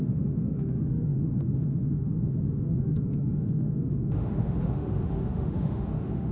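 Airbus A330-300 cabin noise in flight: a loud, steady, deep rumble of engines and airflow at the window seat. A little under four and a half seconds in it cuts abruptly to a steady, hissier cabin noise.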